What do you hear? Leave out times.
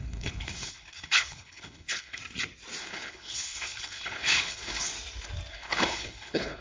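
Straw brooms sweeping a stone-paved courtyard: irregular brushing swishes and scrapes.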